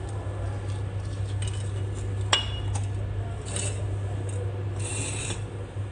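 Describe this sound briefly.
A small ceramic plate knocking and clinking against a glass jar as spices are tipped into it: a few sharp clinks.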